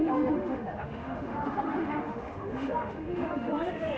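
Market crowd chatter: several voices talking over one another, none standing out.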